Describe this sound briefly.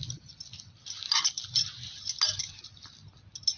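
Bangles on a wrist clinking in irregular short clicks as a hand kneads soft flour dough in a glass bowl.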